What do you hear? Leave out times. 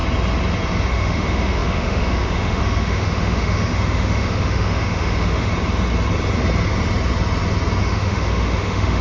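Helicopter cabin noise in flight: a loud, steady drone of rotor and turbine with heavy low-pitched rumble and a few steady whining tones.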